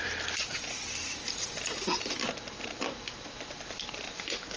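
Handling noise: a series of sharp, light clicks and taps at uneven intervals, with the loudest about half a second in, as a mains plug is worked into a wall socket and the handheld camera is moved around.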